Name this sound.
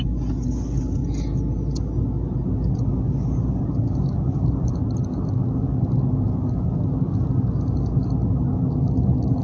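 turn signal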